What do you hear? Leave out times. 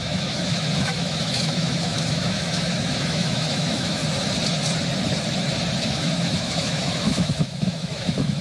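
Steady, loud rushing noise of tornado wind and rain around a vehicle, with a low rumble underneath.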